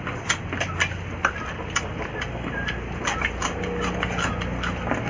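Eating sounds from people eating rice and meat with their hands: irregular small clicks and smacks of chewing, scattered through, over a low steady hum.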